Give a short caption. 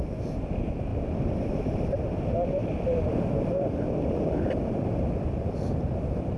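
Wind rushing over the microphone of a camera carried in flight on a tandem paraglider: a loud, steady low roar of buffeting airflow.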